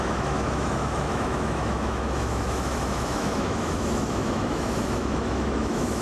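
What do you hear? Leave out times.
InterCity 125 high-speed train with Class 43 diesel power cars moving past at low speed: steady diesel engine drone and wheels running on the rails.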